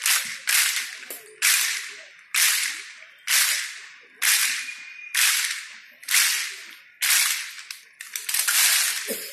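A large group of people clapping in unison, each clap sharp and fading quickly. The claps come about three a second at first, settle to roughly one a second, then quicken again near the end.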